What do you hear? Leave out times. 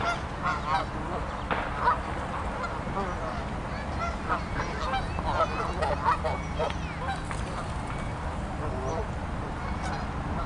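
A flock of Canada geese honking: many short calls overlapping throughout.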